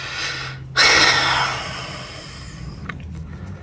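A man breathing close to the microphone: a soft breath, then a sudden sharp exhale about a second in that fades away, with a faint click near the end.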